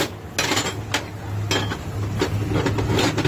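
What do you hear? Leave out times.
Small hammer tapping the steel parts of a car drive shaft's CV joint as its ball cage, ground down because it was tight, is seated.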